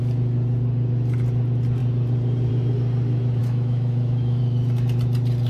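A steady low machine hum, a motor running continuously without change, with a few faint clicks and scrapes of a knife cutting under the backbone of a large king mackerel on a cutting board.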